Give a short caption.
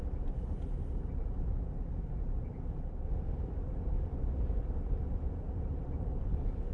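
Steady road noise heard inside a moving car's cabin: engine and tyre rumble at dual-carriageway speed.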